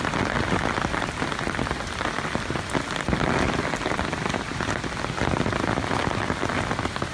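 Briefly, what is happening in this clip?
Typhoon rain falling hard on wet pavement and a puddle: a steady hiss dotted with many sharp drop impacts.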